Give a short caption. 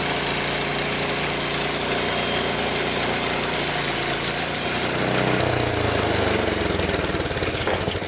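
Frontier OS23 portable bandsaw mill running, its small engine driving a new band blade through a log, a steady engine note with the hiss of sawing.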